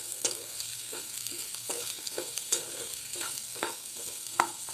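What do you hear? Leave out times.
Sliced onions, garlic, ginger and green chillies sizzling in hot oil in a pan, being sautéed until the onions turn pink. A spatula stirs and scrapes against the pan in frequent, irregular strokes over the steady hiss of the frying.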